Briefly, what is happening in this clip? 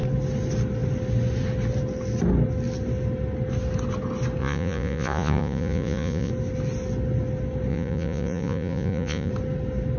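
Cardboard phone packaging and paper leaflets handled by gloved hands: rustling and sliding, with about six sharp taps and knocks.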